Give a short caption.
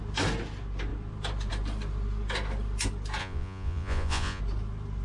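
Scattered clicks and knocks of a two-burner gas stove being lit with a long-nosed lighter, its knob turned and the lighter sparked at a burner.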